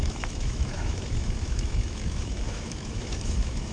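Mountain bike rolling over a dirt track, with wind buffeting the helmet-mounted microphone over a steady low rumble of tyre noise and a few scattered small clicks.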